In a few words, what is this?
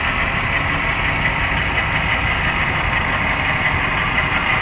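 model train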